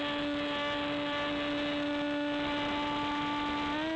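Onboard sound of an RC plane's motor and spinning pusher propeller: a steady high hum over rushing airflow noise, its pitch stepping up slightly near the end.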